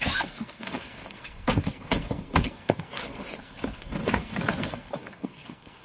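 Irregular knocks and clicks of gear being handled at a snowmobile trailer, a few sharp ones standing out among quieter rustling.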